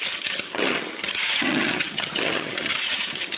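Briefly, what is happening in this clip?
Combined Roman candle battery of 15 tubes firing continuously: a rapid, uneven run of launch thumps and pops over a steady hiss from the brocade-tailed stars.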